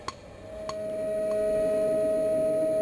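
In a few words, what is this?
steam whistle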